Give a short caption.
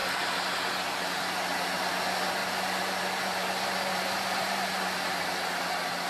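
A DC motor with a flywheel spinning up under PWM speed control.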